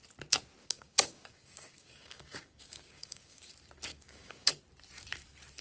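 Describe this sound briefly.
Hands squeezing and kneading glossy slime mixed with glitter and clay: sharp wet clicks and pops as trapped air bursts.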